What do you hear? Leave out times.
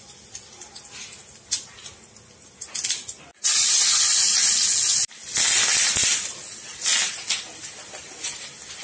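Hot oil in a small tadka pan, with mustard seeds and asafoetida, crackling with scattered pops.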